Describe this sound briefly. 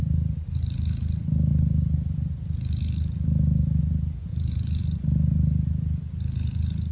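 Bengal cat purring steadily and close up.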